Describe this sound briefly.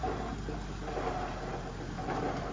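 Diesel engine of heavy earthmoving equipment running steadily.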